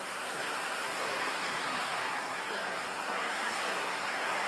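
A car driving past over a steady wash of street traffic noise.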